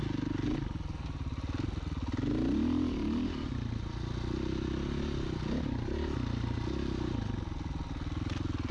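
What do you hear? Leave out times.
Husqvarna FE 501 single-cylinder four-stroke enduro motorcycle being ridden on trail, its engine note rising and falling continually with the throttle.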